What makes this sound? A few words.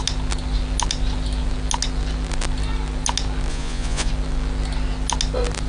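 computer mouse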